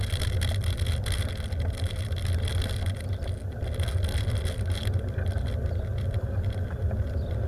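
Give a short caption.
Steady low rumble of wind and road noise on the microphone of a camera moving along a road, with a few faint clicks and rattles.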